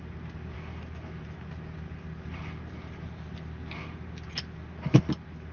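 Metal hand tools handled at a workbench: faint light handling noises, then a few sharp metallic clacks a little over four and a half seconds in, as an adjustable wrench and hex drivers are set down on a rubber work mat. A steady low hum runs underneath.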